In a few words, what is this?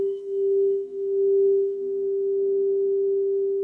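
singing bowl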